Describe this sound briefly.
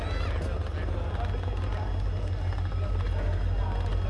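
A train at a railway station.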